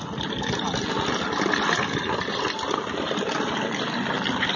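Steady rain falling on a cobblestone street and on an umbrella held overhead, an even hiss with no breaks.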